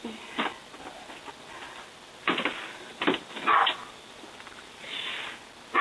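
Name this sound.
dog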